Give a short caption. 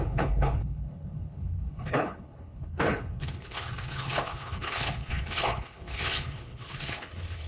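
A few sharp clinks of a utensil against a bowl.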